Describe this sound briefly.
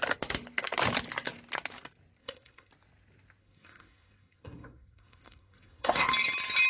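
Car tyre crushing a plastic toy truck.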